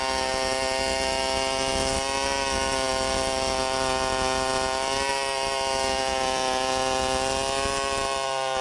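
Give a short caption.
Two-stroke chainsaw held at high revs, ripping a log lengthwise into boards.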